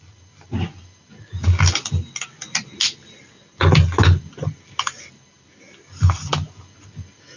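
Pens being handled on a wooden work table: irregular clicks and soft knocks in a few short clusters as one pen is set down and another picked up.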